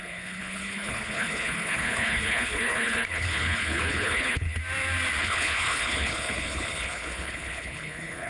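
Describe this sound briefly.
Snowmobile engine running under way.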